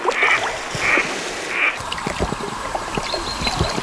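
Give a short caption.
Ducks quacking, about six calls in a row.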